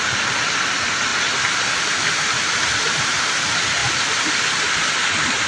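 Waterfall rushing down a rocky hillside: a steady, faint hiss of falling water that cuts off abruptly just before the end.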